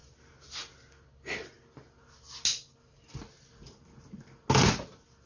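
A handful of short scuffs and knocks, about five spaced out, the loudest about four and a half seconds in, from a cardboard box being handled and shifted.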